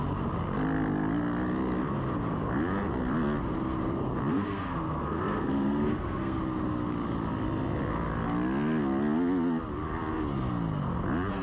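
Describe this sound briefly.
2019 Yamaha YZ250F four-stroke single-cylinder motocross engine, heard onboard while the bike is ridden hard around a dirt track. The exhaust note revs up and falls back again and again as the rider opens and closes the throttle and shifts.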